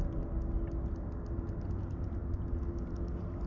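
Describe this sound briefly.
Wind rumbling on the microphone with a steady faint hum, while a spinning reel is cranked slowly, giving a run of faint, quick ticks.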